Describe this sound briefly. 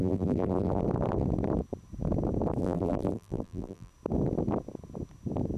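Gusty wind buffeting the camera microphone: a loud, low rumble that rises and falls, dropping away briefly a few times between gusts.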